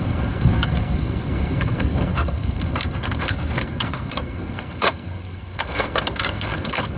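Sharp, scattered crackles and clicks at a disposable foil charcoal grill cooking steak and sausages, mostly in the second half, over a steady low rumble.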